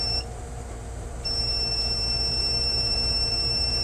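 AKS long-range locator's buzzer sounding a steady high-pitched beep that stops about half a second in and comes back a second later. The unit is slow to stop beeping, which the owner calls not normal and puts down to a faulty internal battery.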